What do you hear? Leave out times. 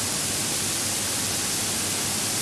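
Steady, even electrical hiss of corona discharge from a rubber-insulated bypass jumper energised at 20 kV during a one-minute insulation withstand test.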